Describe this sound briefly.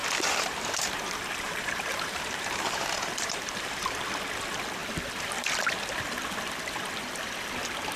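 Water trickling and splashing.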